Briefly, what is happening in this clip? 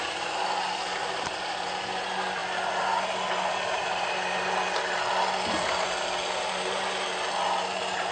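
Transparent plastic model inline engine kit running, its crankshaft, pistons, valve gear and fan turned by a small built-in electric motor: a continuous mechanical whirr over a steady hum.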